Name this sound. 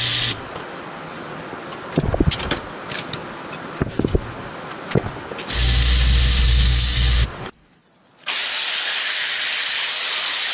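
welding arc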